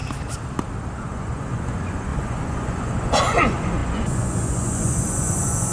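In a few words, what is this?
tennis rally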